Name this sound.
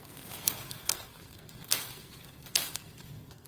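footsteps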